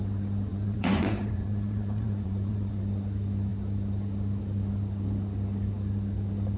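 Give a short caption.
Light taps and clinks of a steel milk pitcher and a ceramic cup being handled during a latte art pour, over a steady low hum.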